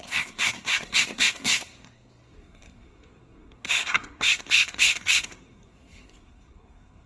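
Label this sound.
scrubbing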